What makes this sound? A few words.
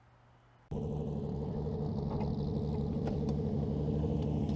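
car engine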